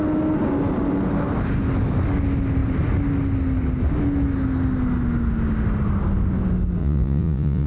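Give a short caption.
MV Agusta F3 800 RC's inline three-cylinder engine under way on track, with constant wind rush.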